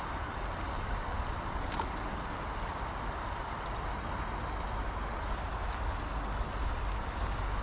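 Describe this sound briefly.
Steady rush of running stream water, with a low rumble of wind on the microphone.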